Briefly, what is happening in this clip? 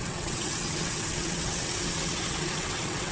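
Steady hiss of onions and garlic frying in oil in a kadai as tamarind water is poured in.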